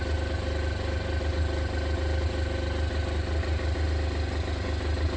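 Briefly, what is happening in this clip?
Honda NS250F's two-stroke V-twin engine idling steadily, its exhaust note low and even.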